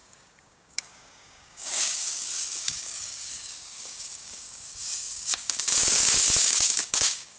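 Lesli Black Bull firework going off: it hisses for about three seconds from about one and a half seconds in, then breaks into loud, dense crackling for about two seconds, which ends in a few last pops.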